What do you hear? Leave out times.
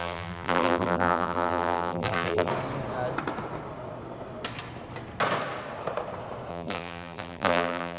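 Skateboard wheels rolling on concrete, broken by repeated sharp clacks of the board popping and landing, across several separate clips.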